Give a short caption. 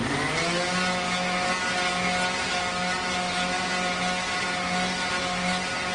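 Electric pad sander switched on.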